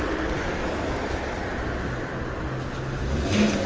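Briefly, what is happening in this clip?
Street traffic noise: a steady hum of road traffic.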